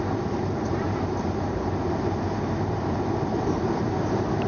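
Steady low rumble and hum inside an airliner's cabin as the jet taxis on the ground with its engines running.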